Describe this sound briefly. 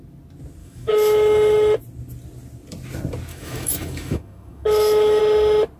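Telephone ringback tone heard through a mobile phone's speaker.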